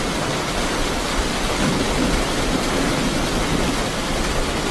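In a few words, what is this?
thunderstorm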